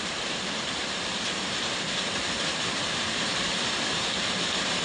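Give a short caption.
Heavy rain falling in a steady hiss, growing gradually louder and heavier.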